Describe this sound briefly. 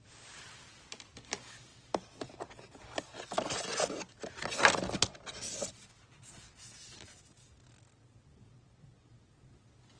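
Cardboard product box, its fitted inserts and paper leaflets being handled during unpacking.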